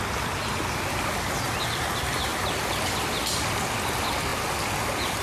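Shallow stream running over rocks: a steady water hiss, with a few short, faint high chirps in the middle.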